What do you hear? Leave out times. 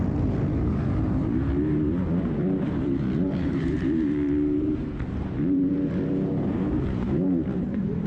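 A 450 motocross bike's four-stroke engine, heard on board, revving up and down over and over as it is throttled and shifted around the track.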